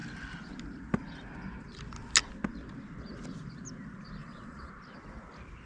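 Steady outdoor background rush broken by three sharp clicks, the loudest about two seconds in, with a smaller one just after it.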